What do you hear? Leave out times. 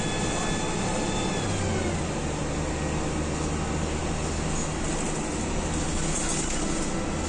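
Diesel engine of an Alexander Dennis Dart single-deck bus running as the bus drives, heard from inside the rear of the passenger saloon: a steady low drone with a whine on top.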